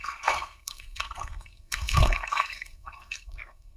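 Legs wading through shallow floodwater, in uneven sloshing splashes. There is a sharp splash about half a second in and a larger slosh about halfway through.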